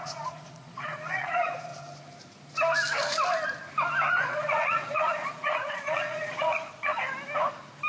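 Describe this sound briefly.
A pack of beagles baying while running a rabbit track, several hounds' voices overlapping.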